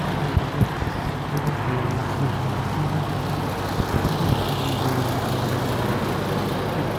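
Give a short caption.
Lorry's diesel engine idling close by, a steady low drone.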